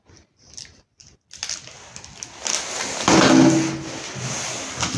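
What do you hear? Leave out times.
Plastic and foil chocolate-bar wrappers crinkling as they are handled and torn open.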